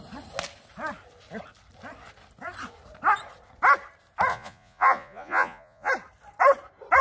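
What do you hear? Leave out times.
Black German Shepherd barking at a decoy hidden in a blind, a bark-and-hold in protection training.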